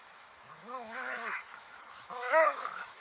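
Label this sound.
dog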